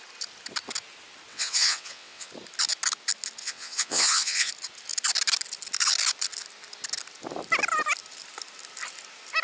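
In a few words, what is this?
duct tape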